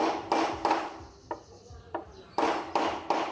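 A hammer striking the end of a screwdriver used as a punch against a motorbike part: three quick metal-on-metal strikes, two light taps, then four more strikes, each ringing briefly.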